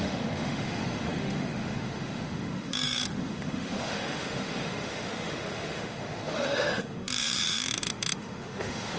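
Sea waves washing on the shore, with wind on the microphone. Two short noisy bursts cut in, one about two and a half seconds in and a longer one about seven and a half seconds in.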